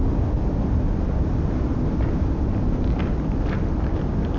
Berlin: Vermessungspunkt Friedelstraße / Maybachufer - Klangvermessung Kreuzkölln ::: 31.01.2012 ::: 02:15
Berlin, Germany, 31 January 2012, 02:15